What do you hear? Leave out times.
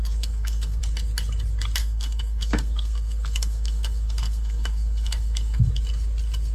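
Irregular small clicks and ticks of steel screws being driven by hand with a screwdriver into a carbon-fibre drone frame.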